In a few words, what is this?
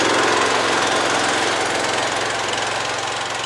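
vehicle engine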